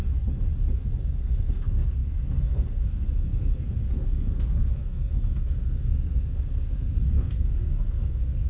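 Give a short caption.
Steady low rumble of a passenger-train carriage running along the track, heard from inside the carriage, with faint scattered clicks and rattles.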